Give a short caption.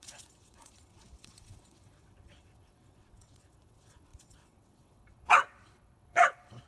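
A dog giving short, sharp play barks to get a goat to chase it.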